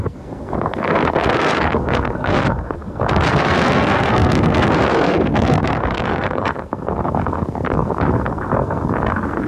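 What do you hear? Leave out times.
Strong, gusty squall wind from a hurricane's outer band buffeting the phone's microphone, with breaking surf underneath.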